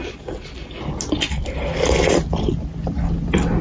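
Chewing and mouth noises of people eating rice and curry by hand, with several short, sharp clicks.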